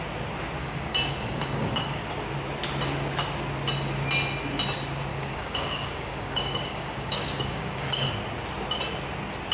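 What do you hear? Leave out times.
Spoons clinking against ceramic bowls and plates during a meal: about a dozen light, irregular clinks, each with a brief ring.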